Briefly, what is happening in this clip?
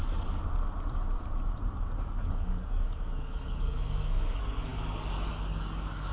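Car driving along a road, heard from inside the cabin: a steady low rumble of engine and tyres.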